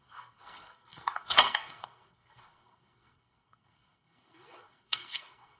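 Jacket rustling as a Glock 17 Gen 4 is drawn from a Kydex outside-the-waistband holster, with a sharp click as the pistol comes free about one and a half seconds in. Near the end, two sharp clicks as the magazine is released and pulled from the grip.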